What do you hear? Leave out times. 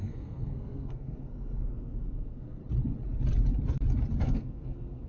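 Audi 1.8-litre turbocharged four-cylinder engine in a Mazda RX-8 body, heard from inside the cabin, pulling with a strong steady note.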